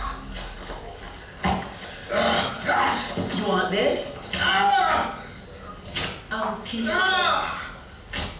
film screening of "the harder they come"
the city, the country & me: may 21, 2011